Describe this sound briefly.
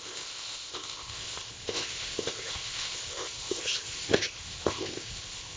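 Green paste frying and sizzling in an aluminium pot while a metal ladle stirs it, scraping and clinking against the pot in short sharp clicks.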